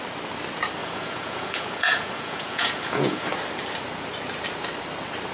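Four sharp metal clicks as the spring-loaded steel rod of a cast iron stovepipe damper is slid back through the damper plate. The loudest click comes about one and a half seconds in.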